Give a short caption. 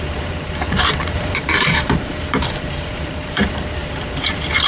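Steel cleaning rod being pushed down through an AR-15 barrel with a dry patch, the rod and patch rubbing and scraping in the bore, with scattered light clicks and knocks as the rod is worked in the upper receiver. The dry patch is wiping the solvent out of the bore.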